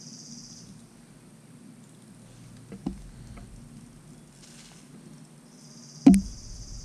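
Insects buzzing in a steady high-pitched drone that comes in two spells, once early on and again later. A single sharp knock about six seconds in is the loudest sound.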